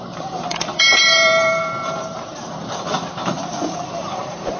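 A sharp metallic clang about a second in, ringing on for a second or so, as the JCB 3DX backhoe's steel bucket knocks against the tractor trolley while tipping soil into it. A few lighter knocks come before and after it, over the steady running of diesel engines.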